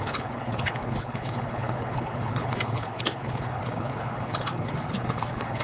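Cooked crab shells cracking and clicking as they are broken apart by hand, a rapid scatter of small sharp snaps, over a steady low hum.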